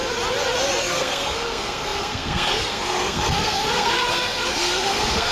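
Several small nitro engines of radio-controlled off-road buggies running around a track, their high whine rising and falling as the throttles open and close.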